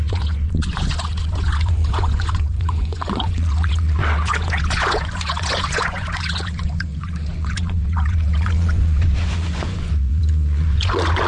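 Water splashing and sloshing in irregular bursts as a hooked speckled trout thrashes at the surface and is grabbed by hand, over a steady low wind rumble on the microphone.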